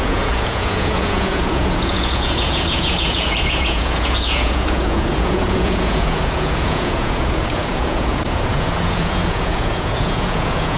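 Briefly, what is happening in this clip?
Steady rushing ambient noise, like rain or running water.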